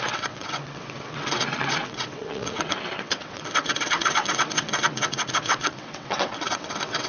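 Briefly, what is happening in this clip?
Hand file rasping across a small 18k gold earring part in repeated short strokes, with a few sharp clicks along the way.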